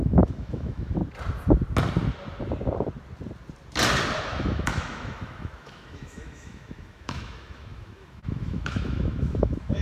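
A basketball bouncing on a hard court during one-on-one play: a series of sharp separate bounces a second or so apart, echoing under a metal roof, over low wind rumble on the microphone.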